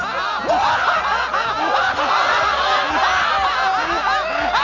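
Puppet characters' voices laughing and snickering, several high-pitched cackles overlapping without a pause.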